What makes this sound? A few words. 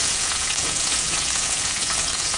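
frying oil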